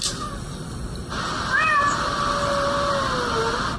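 A cat's meow played back through a laptop speaker: one long meow that begins a little under two seconds in and slides down in pitch toward its end.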